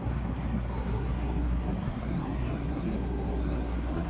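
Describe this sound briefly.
Diesel engine of a Hitachi ZX130 LCN-5 long-reach tracked excavator running steadily.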